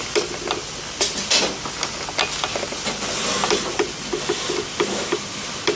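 Scattered light clicks and taps at irregular intervals, with a run of softer, quicker small knocks in the second half.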